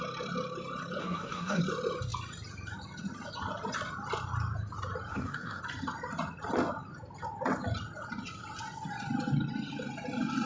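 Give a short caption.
A small vehicle's engine running while riding along the road, with rumbling wind noise on the microphone.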